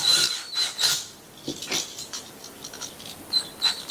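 Cordless drill-driver spinning a terminal screw down onto the neutral wire of an electrical receptacle. It gives a steady whine for about a second at the start and a shorter run near the end, with small clicks and rattles of the screw and receptacle in between.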